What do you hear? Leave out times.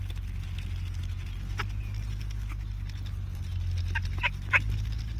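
Ducks dabbling grain from a hand, their bills working in the palm.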